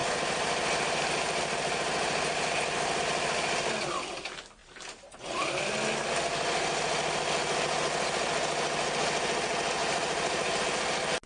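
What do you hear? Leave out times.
Electric sewing machine stitching tarp in three long steady runs.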